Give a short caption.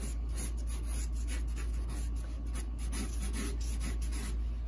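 Sharpie marker scratching across a large sheet of drawing paper in many quick, short sketching strokes.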